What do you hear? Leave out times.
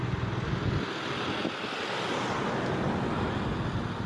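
Airbus A320neo jet engines running at taxi power as the airliner rolls past.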